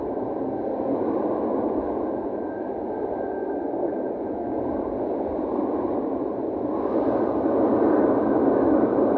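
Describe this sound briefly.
Wind rushing over the microphone on a cruise ship's open deck above the sea.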